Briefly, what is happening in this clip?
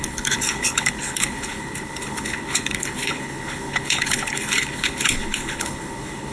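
Handling of a toy articulated trolleybus: light plastic-and-metal clicks and taps as it is turned over in the hand.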